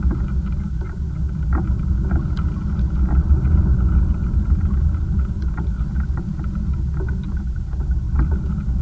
EO Chanion Rethimnou, Crete, sea debris
contact microphone on a pile of sea debris